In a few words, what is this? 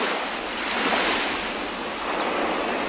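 rushing noise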